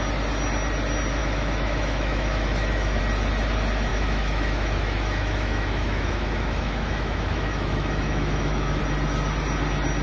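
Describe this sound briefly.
A steady mechanical drone, unchanging throughout, with a strong low hum and a few faint steady whining tones above it, like machinery or an engine running.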